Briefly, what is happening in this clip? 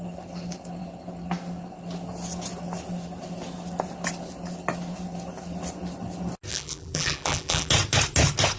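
Thick batter being beaten with a metal utensil in a stainless steel bowl.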